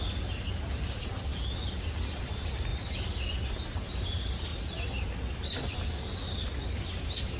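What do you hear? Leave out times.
Outdoor ambience of small birds chirping again and again over an insect's steady high trill, with a low wind rumble underneath.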